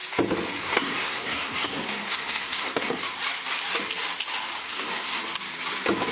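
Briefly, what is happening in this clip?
Metal-rimmed Infinity Nado spinning tops whirring and skittering around a plastic battle arena, with a continuous dense clatter as they scrape the bowl and knock into each other.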